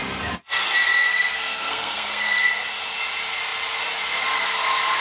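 Portable band saw running steadily, cutting through steel tubing, with a few high tones that shift as the blade bites.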